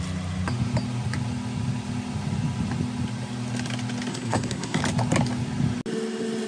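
Scattered light clinks and taps of a glass coffee carafe and spoon against a ceramic mug as coffee is poured and stirred, over a steady low hum; the sound changes abruptly about six seconds in.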